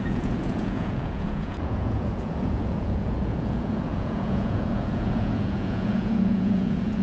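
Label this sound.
tram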